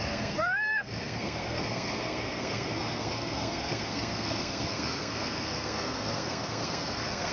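Diesel engine of an Inder 4x4 combine harvester running hard as it drives out of mud, a loud, steady rushing roar. A short rising cry cuts across it about half a second in.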